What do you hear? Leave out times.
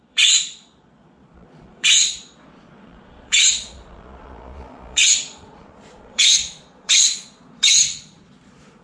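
Green-cheeked conure screaming.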